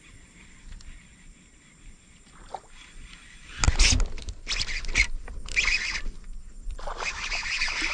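A sudden loud splash and rush about three and a half seconds in, as a snakehead takes the lure and the hook is set. Then repeated splashing as the hooked fish thrashes at the surface while it is reeled in.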